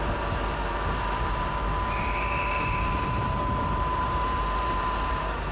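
British Rail AC electric locomotive drawing a passenger train slowly along the platform: a steady rumbling running noise with a high, steady whine that stops about five and a half seconds in.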